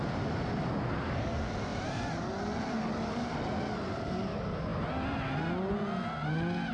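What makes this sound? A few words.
drift car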